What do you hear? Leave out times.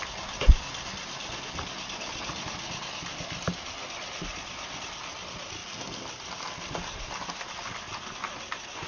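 Fleischmann model steam locomotive pulling a freight train around the track: a steady small-motor whir and wheel rattle on the rails.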